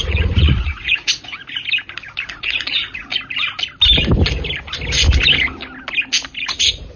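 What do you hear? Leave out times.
A flock of budgerigars warbling, chirping and chattering continuously, with a few low thumps.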